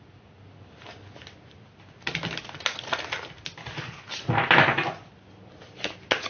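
A deck of oracle cards being shuffled by hand: a run of quick papery clicks and flicks from about two seconds in, loudest near the fifth second, then a few separate sharp clicks near the end as the cards are handled.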